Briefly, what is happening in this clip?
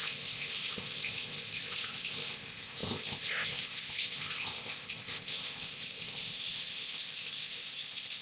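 Kitchen faucet running into a stainless steel sink while small metal parts are rinsed under the stream, with a few light clinks.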